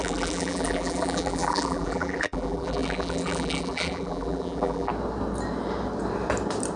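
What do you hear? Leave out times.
Water pouring from an aluminium kettle into a plastic bottle, with knocks and clinks from handling.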